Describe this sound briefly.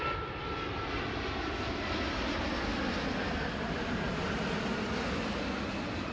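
Airbus A350-1000's Rolls-Royce Trent XWB engines on final approach as the airliner passes low overhead.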